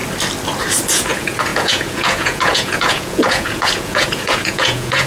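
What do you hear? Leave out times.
Close eating sounds: a person chewing a mouthful of rice and pork cutlet.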